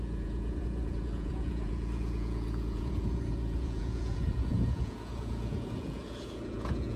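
A car engine idling steadily, a low continuous rumble with an even hum; the deepest part of the rumble drops off about five seconds in.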